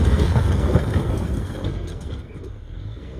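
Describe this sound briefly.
A 2019 Ford Ranger's 2.3-litre EcoBoost engine pulls the truck up a loose-rock hill, a steady low rumble, while rocks crunch and crack under the tyres.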